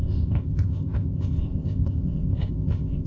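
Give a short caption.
A person chewing a mouthful of pizza with crisp capsicum and onion topping: a run of small crunchy clicks over a steady low hum.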